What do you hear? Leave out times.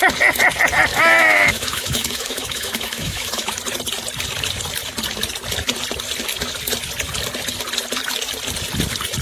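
Water trickling steadily from a toy water tanker's thin plastic tube into a puddle on sand.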